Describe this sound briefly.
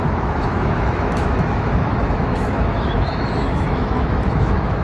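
Steady outdoor ambience of distant highway traffic, an even noise heaviest in the low end, with a few faint short high chirps.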